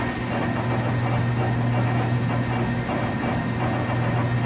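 Colchester model 1400 engine lathe running, with its spindle turning and the cross slide feeding in: a steady mechanical hum with a constant low tone.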